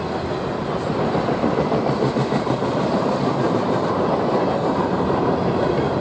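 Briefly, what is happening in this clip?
Freight train cars rolling past at speed: a steady, loud rumble of steel wheels on the rails.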